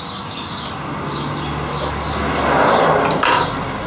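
A scraping rub that swells for about two seconds, then one sharp metallic clank a little past three seconds in, from hands working the head of a Grizzly G0704 mini milling machine as it is freed from its column. Birds chirp faintly in the background.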